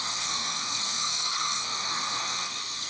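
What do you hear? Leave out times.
Dental suction hissing steadily.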